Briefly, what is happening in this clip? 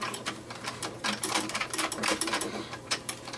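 Irregular clicks and light taps from hand work on an electrical outlet: a screwdriver, wire and a duplex outlet on its metal cover plate being handled while the ground wire is fastened.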